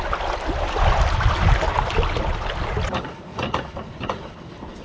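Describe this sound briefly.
Shallow stream water splashing and running around a hand rinsing green peppers. After a cut, a knife cuts raw chicken on a wooden board with scattered sharp taps.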